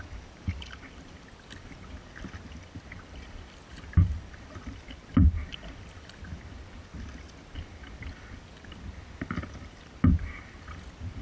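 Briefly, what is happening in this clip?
Kayak being paddled.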